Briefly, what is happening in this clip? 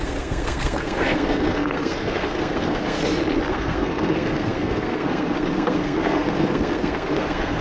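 Hardtail e-mountain bike rolling along a forest trail.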